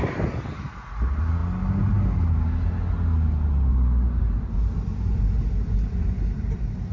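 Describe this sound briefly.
A car engine running with low road rumble as the car drives.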